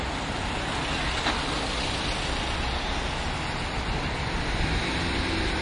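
Steady city street traffic noise, a constant low rumble of passing vehicles.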